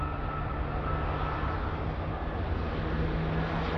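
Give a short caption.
Jet engines of a Boeing 737-8 MAX airliner running.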